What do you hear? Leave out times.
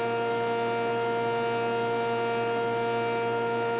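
Spindle shaper running with its raised-panel cutter spinning and the power feeder on: a steady, unchanging hum made of several held pitches.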